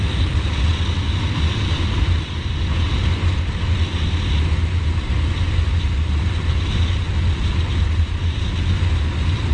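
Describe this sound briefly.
Ducati Multistrada motorcycle running steadily on the road, its engine under a heavy, even rush of wind and road noise.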